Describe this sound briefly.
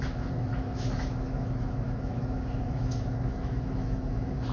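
Aquarium equipment running with a steady low hum, with a few faint soft ticks.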